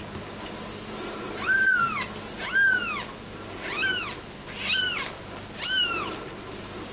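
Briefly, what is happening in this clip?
A newborn kitten mewing repeatedly.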